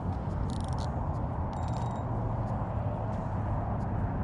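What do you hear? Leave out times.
Steady wind rumble on the microphone.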